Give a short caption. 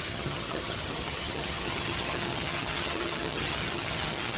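Steady rain falling, a hiss with scattered light ticks of drops.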